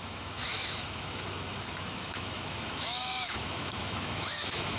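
A crow cawing three times, the middle call the longest, with one sharp click between the calls.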